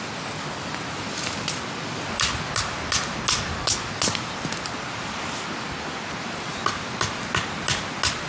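Wood being chopped into kindling for a campfire: two runs of six sharp, evenly spaced knocks, about three a second, with a pause between them.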